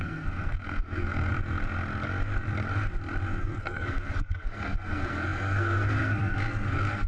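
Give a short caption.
Suzuki DR200's single-cylinder four-stroke engine running as the bike is ridden over a rough dirt trail, its revs rising and falling, with a few knocks from the rough ground.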